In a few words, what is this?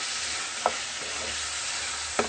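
frying food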